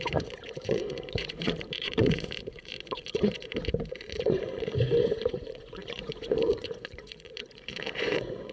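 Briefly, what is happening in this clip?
Muffled rushing and gurgling of water around a camera moving underwater in the sea, with many irregular short clicks and knocks.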